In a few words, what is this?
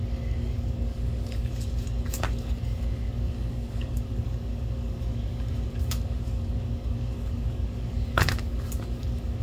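connector handling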